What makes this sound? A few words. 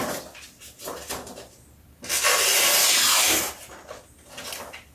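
knife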